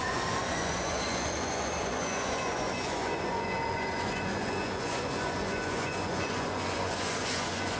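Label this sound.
freight train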